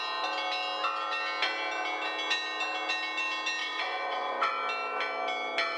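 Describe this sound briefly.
Russian Orthodox festive bell ringing: a monk pulls the ropes of a set of many bells of different sizes, sounding a rapid, continuous joyful peal. Quick strokes on the small bells chime over the longer ringing of the larger ones.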